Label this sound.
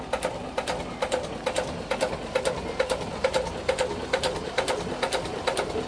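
boat engine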